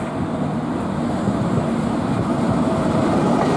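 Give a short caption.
Loco-hauled electric passenger train of Mk3 coaches running past over pointwork.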